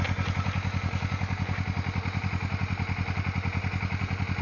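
Kawasaki Ninja 300's parallel-twin engine idling steadily, a low, even, rhythmic exhaust pulse.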